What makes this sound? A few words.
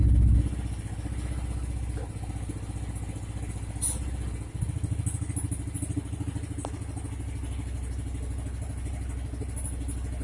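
scooter engine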